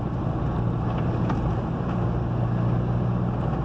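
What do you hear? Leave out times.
Car engine and tyre noise heard from inside the cabin while driving on a paved road.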